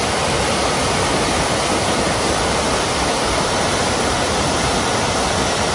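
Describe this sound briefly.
Waterfall of a mountain river pouring through a narrow rock gorge: a steady, loud rush of falling water.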